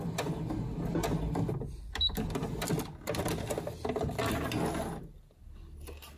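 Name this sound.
sewing machine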